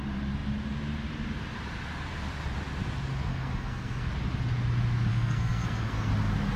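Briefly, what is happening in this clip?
Road traffic on a busy multi-lane road: cars and a truck driving past, with a low engine hum and tyre hiss.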